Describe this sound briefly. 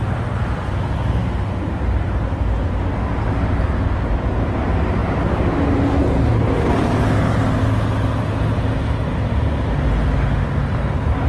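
Road traffic, a steady rumble of cars passing on the road below, that swells now and then as vehicles go by, while a tram runs along the street track.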